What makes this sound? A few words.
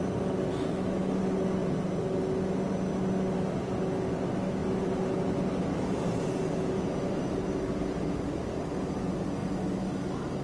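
electric train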